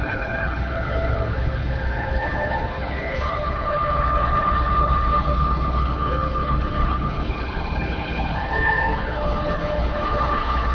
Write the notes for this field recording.
Small town, Traffic sound, Walking in the temple